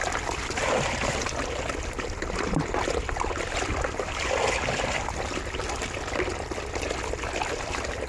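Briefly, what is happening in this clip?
Water trickling and splashing steadily from a clear plastic spout onto wet fish in a bamboo basket, with an occasional sharp tap.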